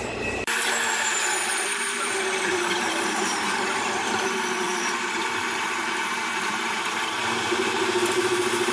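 Taipei Metro Circular Line train running on elevated track, heard from inside the front car: steady running noise with a motor whine that falls slowly in pitch. Near the end a louder, pulsing tone comes in as the train enters a curve.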